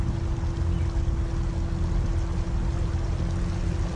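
Ram pickup truck driving slowly through about six inches of floodwater: water washing and sloshing around the tyres over a steady low rumble, with a faint steady hum.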